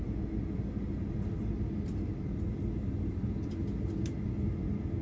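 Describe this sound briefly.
Cabin noise inside a Boeing 737-800 taxiing after landing: a steady low rumble from its CFM56 turbofans at taxi power and the wheels rolling, with a faint steady whine and a few small clicks.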